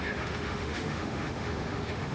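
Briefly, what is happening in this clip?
A flock of waterbirds calling, with many short calls overlapping into a steady chorus.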